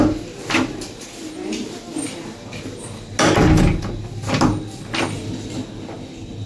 Sound effects > Objects / House appliances
DOORWood-Samsung Galaxy Smartphone, CU Fitting Room, Open, Close Nicholas Judy TDC
A fitting room door opening and closing. Recorded at Goodwill.
close, open, foley, wood, door, fitting-room, Phone-recording